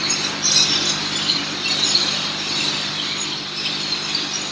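Steady background hum of a room full of running aquarium tanks, with faint high chirping over it.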